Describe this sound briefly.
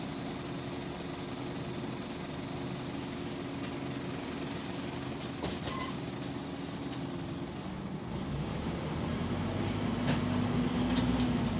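Scania OmniCity city bus heard from inside the passenger cabin: a steady engine hum.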